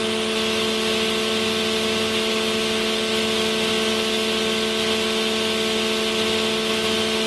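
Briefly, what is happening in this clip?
Circular saw of a UKM-300 woodworking machine running at a steady pitch.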